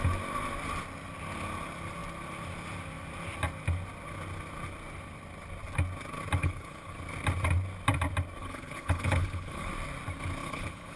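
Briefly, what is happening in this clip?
Honda CRF four-stroke single-cylinder dirt bike engine running steadily under way, heard from a camera mounted on the bike, with a constant drone.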